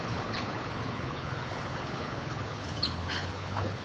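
A few short, high animal calls, three or four in quick succession about three seconds in, over a steady background hum and hiss.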